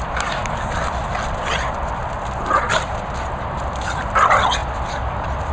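Two Boston Terriers play-fighting, giving short growls and barks in bursts about a second apart, the loudest a little past the middle.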